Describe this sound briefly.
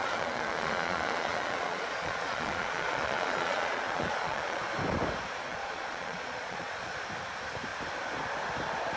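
Empty double-deck car-carrier freight wagons rolling past: a steady noise of steel wheels on rail.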